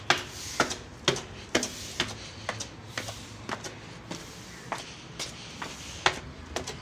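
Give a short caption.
Footsteps climbing stone stairs.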